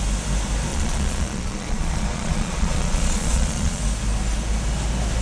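Diesel railcar running with a steady low engine rumble as the train pulls slowly away from the station, heard from aboard at the front of the train.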